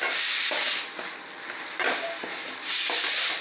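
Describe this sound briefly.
A metal spatula scraping and stirring rice in an aluminium pot, in many short strokes with a few longer scrapes of the grains against the metal.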